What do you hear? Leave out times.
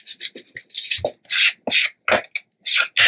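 Cardstock and patterned paper handled on a cutting mat: scattered taps, clicks and rustles.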